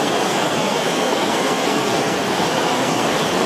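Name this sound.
river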